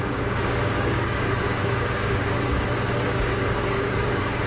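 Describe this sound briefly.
Steady low hum and hiss of a fan running, with no changes.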